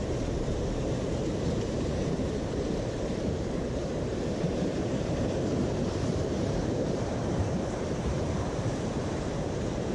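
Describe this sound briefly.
Loud, steady rush of surf washing over shoreline rocks, mixed with wind buffeting the microphone.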